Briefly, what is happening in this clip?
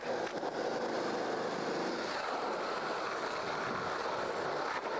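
Skateboard wheels rolling on concrete, a steady rolling noise.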